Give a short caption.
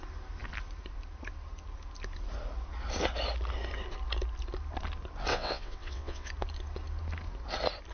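Close-miked eating of soft tofu off a wooden spoon.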